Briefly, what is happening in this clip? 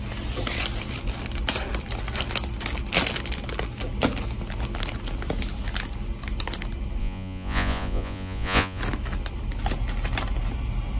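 Plastic snack bag crinkling and crackling as it is torn open and handled.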